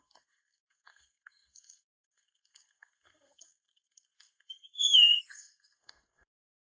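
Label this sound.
animal call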